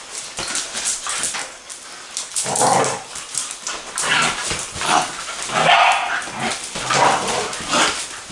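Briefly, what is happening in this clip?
Young dogs play-fighting, with short barks and yips in irregular bursts.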